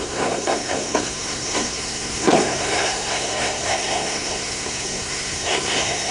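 Brass shim-stock brushes scraping and lightly clicking on the commutator of a small model dynamo as its armature is turned slowly by hand, over a steady hiss. One sharper click comes about two and a half seconds in.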